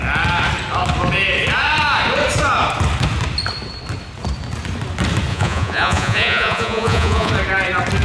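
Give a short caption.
Volleyballs bouncing again and again on a sports-hall floor as children throw them up and catch them, with children's voices chattering throughout, all echoing in the big hall.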